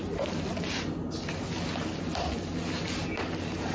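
Hands squeezing and kneading raw ground beef meatloaf mixture (beef, eggs, ketchup, seasoning salt) in a plastic bowl: faint squelching, with three short sharp wet smacks, about half a second in, near the middle (the loudest), and near the end.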